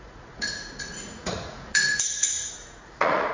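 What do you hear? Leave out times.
Metal teaspoon clinking against a mug as tea is stirred: several short ringing clinks.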